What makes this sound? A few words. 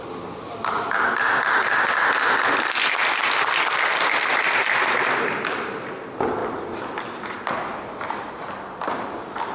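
applause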